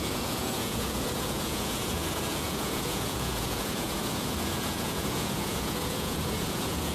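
Water gushing from an outlet into a channel, churning at the surface with a loud, steady rush.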